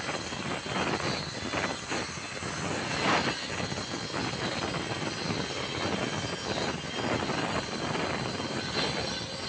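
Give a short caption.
Corded Bosch circular saw running and cutting through a plywood sheet.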